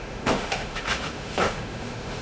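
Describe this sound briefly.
A few light knocks and rustles of a plastic basket and cloth being handled on a table.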